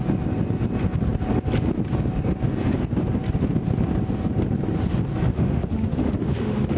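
Bass boat running fast through rough waves: heavy wind buffeting the microphone over the drone of the 250 hp outboard and rushing water, with irregular knocks as the hull slaps the waves.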